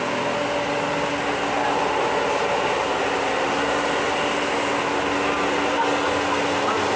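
Steady engine drone of heavy diesel trucks labouring up a steep hairpin bend, with a motor scooter passing close.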